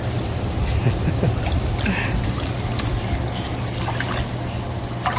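Hot tub jets running, churning and bubbling the water, over a steady low hum from the jet pump.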